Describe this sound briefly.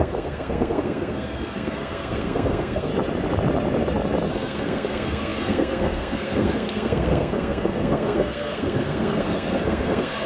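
Kubota tractor's diesel engine running steadily under load while plowing.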